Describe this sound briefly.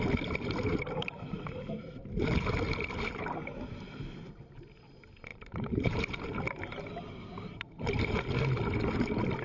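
Scuba diver breathing through a regulator underwater.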